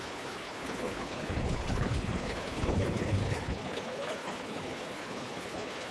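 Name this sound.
rain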